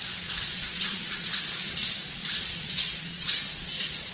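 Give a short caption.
Aerosol spray can of chrome (silver) paint hissing in many short, rapid bursts as a large letter is filled in on a wall.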